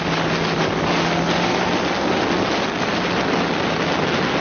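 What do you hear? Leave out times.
Honda CBR600RR's inline-four engine running at speed under heavy wind rush on the on-board microphone.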